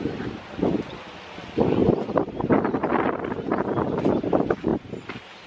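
Wind gusting on the microphone in irregular, rumbling surges, loudest from about one and a half seconds in.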